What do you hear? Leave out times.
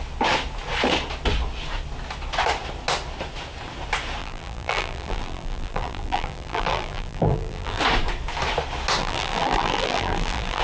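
Irregular knocks and clunks of hands and tools working on wood overhead from a ladder: about a dozen sharp strikes at uneven intervals.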